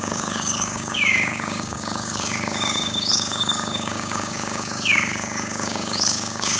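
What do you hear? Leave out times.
Birds chirping: many short, quickly falling chirps repeated at irregular intervals.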